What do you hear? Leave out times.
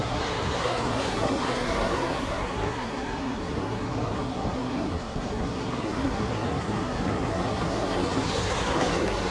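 Ocean surf breaking and washing up the sand in the shallows, a steady rush of water, with wind rumbling on the microphone.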